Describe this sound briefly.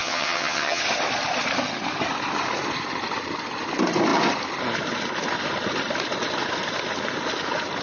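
Water rushing and splashing in a basin as small onions and green chillies are washed by hand.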